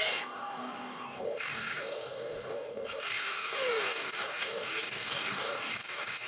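Geared electric motors of an RC tracked excavator whirring as the boom lifts, the upper body slews and the bucket opens. The motor sound starts and stops several times as each move is made.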